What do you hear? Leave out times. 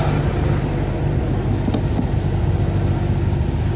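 Car engine and traffic noise while driving.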